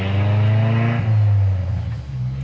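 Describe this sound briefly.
A motor vehicle's engine revving up.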